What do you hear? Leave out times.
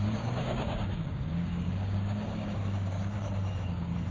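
2017 Ford F-250 King Ranch pickup's engine revving hard under load while it tows a stuck semi trailer out of mud on a strap; the pitch rises and falls again and again.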